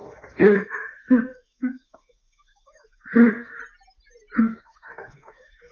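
A man's voice in short, broken sobs and gasps, several in quick succession and then two more after a pause, as he struggles to hold back his emotions.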